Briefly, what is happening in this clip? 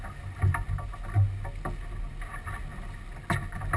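Wind and water noise on a sailboat under way: a steady low rumble, broken by scattered knocks and clicks as the crew moves about the deck and handles gear.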